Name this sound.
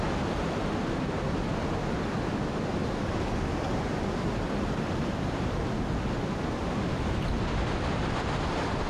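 wind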